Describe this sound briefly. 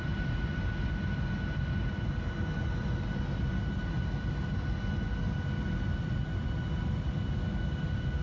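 Cabin noise inside a Boeing 737-900ER in descent: a steady low rumble of airflow and its CFM56-7B engines, with a few steady engine tones on top.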